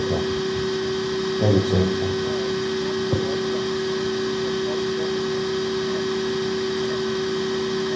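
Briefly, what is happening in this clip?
Steady electrical hum, with a fainter whine above it, picked up by the onboard camera of a stationary electric 4wd RC buggy.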